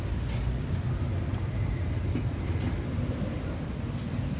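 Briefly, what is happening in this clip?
Steady low rumble of road traffic.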